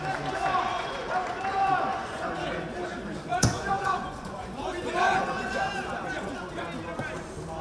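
Football players shouting to each other across the pitch, several voices calling over one another, with one sharp thud of a boot striking the ball about three seconds in.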